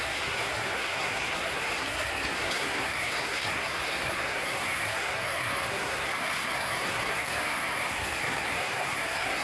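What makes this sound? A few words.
floodwater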